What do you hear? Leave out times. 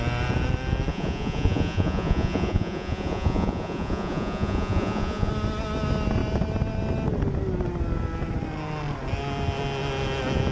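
Racing kart engine heard onboard under hard acceleration.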